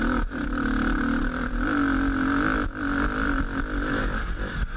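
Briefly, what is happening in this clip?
Dirt bike engine revving up and down as it is ridden hard over rough ground, heard from a helmet-mounted camera with a steady wind rumble on the microphone.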